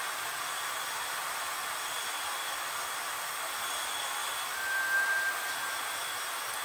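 Steady high hiss of a nature ambience track, with one long held whistled note about four and a half seconds in that lasts about a second.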